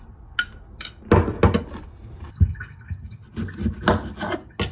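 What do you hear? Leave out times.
Kitchen clatter as glassware, dishes and cutlery are handled and set down on a stone countertop: scattered clinks and knocks in bursts.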